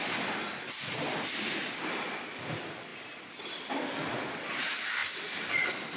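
Loud, continuous machine din from a line of mechanical punch presses being loaded by robot arms: a dense clatter and hiss that eases off a little near the middle and swells again a second later.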